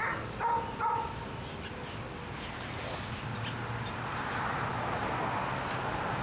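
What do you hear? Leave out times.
Steady outdoor street background.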